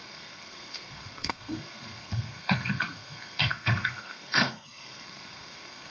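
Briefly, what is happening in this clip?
Computer keyboard and mouse clicks.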